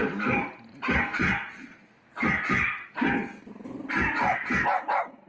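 Dog barking repeatedly in short runs of two or three sharp barks, about a dozen in all. A brief low rumble at the very start.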